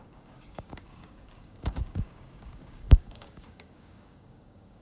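A scatter of sharp clicks and taps from small objects being handled, with a close cluster about two seconds in and the loudest single click about three seconds in.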